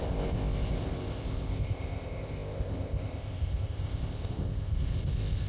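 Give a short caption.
Wind buffeting an action camera's microphone as it is carried through the air under a tandem paraglider in flight.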